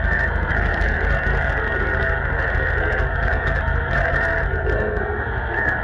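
Vintage tractor engine running steadily under way on the road, heard close up from the driver's seat as a loud, continuous drone that eases slightly about two-thirds of the way through.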